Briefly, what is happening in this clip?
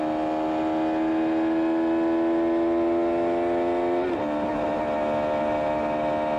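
Benelli TNT600i's inline-four engine pulling steadily in gear, its note rising slowly as the bike gathers speed.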